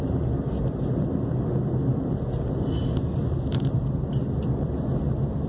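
A car driving on a paved road, heard from inside the cabin: a steady low rumble of engine and tyres.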